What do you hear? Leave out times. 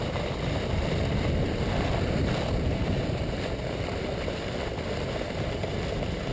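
Rodel sled sliding fast down groomed snow: a steady rushing scrape of runners over the corduroy, with wind on the microphone. It grows louder late on as snow sprays up.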